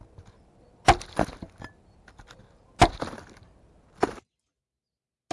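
Hatchet chopping dry pruned grapevine canes on a wooden chopping block: five sharp chops, the two loudest about a second and two and a half seconds in.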